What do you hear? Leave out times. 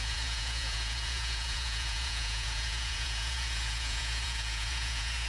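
Steady low engine idle with a constant hiss over it, the hiss of oxygen flowing through a resuscitation mask held to a cat's face.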